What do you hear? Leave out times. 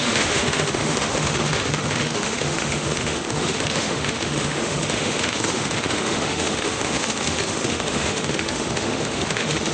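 A long hanging string of firecrackers going off in a rapid, continuous crackle of pops.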